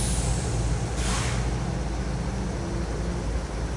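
CSX diesel locomotives idling with a steady low rumble, with a short hiss about a second in.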